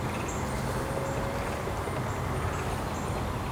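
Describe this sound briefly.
Woodland ambience: a steady low background rumble.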